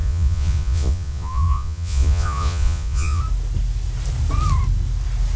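Three-week-old kittens mewing: four or five short, high, wavering cries a second or so apart.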